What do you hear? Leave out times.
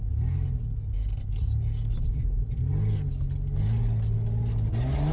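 Mitsubishi Pajero engine heard from inside the cabin while driving off-road.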